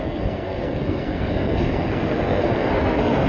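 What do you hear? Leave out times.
Steady rush of wind on a GoPro's microphone and rolling noise from a bicycle being ridden on a paved path.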